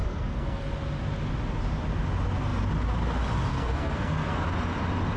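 Steady street traffic noise, swelling as a vehicle passes about halfway through.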